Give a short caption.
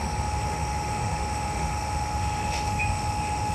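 Steady hum of a submersible pump running in a shallow fish pond, pumping the water down, over a low rumble.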